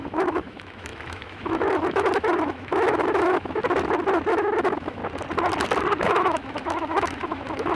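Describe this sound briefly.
Bicycle riding over a rough dirt and gravel road, with tyres crunching and the bike rattling over bumps in a dense crackle of small knocks.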